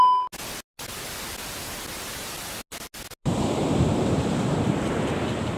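TV 'no signal' transition effect: a loud steady test-tone beep, then TV static hiss that cuts out for brief moments. About three seconds in it gives way to wind on the microphone and surf breaking on a beach.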